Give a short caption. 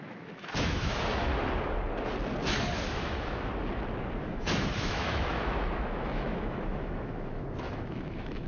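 Artillery bombardment: heavy guns firing and shells bursting in repeated loud booms with rumbling between them.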